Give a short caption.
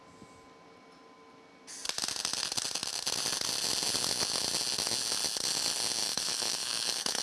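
MIG welding arc crackling steadily as square steel tube legs are welded to a steel base plate.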